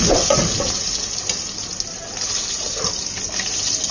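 Cut potatoes frying in hot oil with a bay-leaf and whole-cumin tempering: a steady sizzle, loudest at first and settling after a couple of seconds. A few knocks against the pan in the first second.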